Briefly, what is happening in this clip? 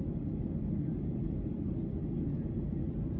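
Steady cabin noise of a Boeing 737-800 in flight, heard from a seat over the wing: a constant low rumble from its CFM56-7B turbofans and the rushing airflow, with no change in pitch.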